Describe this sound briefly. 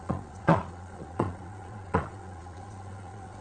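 A metal spoon clinking and scraping against a stainless steel saucepan while stirring coconut milk and jackfruit in syrup.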